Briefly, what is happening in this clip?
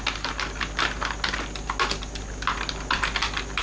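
Computer keyboard typing: irregular keystrokes in quick runs.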